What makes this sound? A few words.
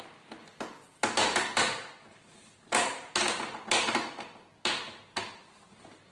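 plastic casing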